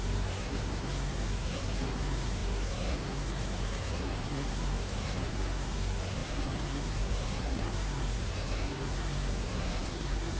VHS VCR hum C
VHS Hum made in audacity when playing around with frequencies
tape, vcr, 80s, vhs